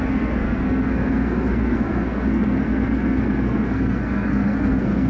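Sci-fi ambient soundscape of an industrial shipyard: a steady low machine rumble and noise with a held humming drone. A faint higher tone comes in about two-thirds of the way through.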